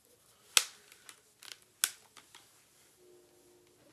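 Handling of makeup tools, a plastic compact and a brush: two sharp clicks about a second and a quarter apart, with lighter taps and ticks between.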